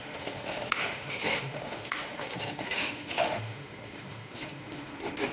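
Metal spoon stirring chopped vegetables and soft lentils in an open aluminium pressure cooker, scraping and clinking against the pot at irregular moments.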